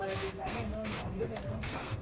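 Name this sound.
spray paint can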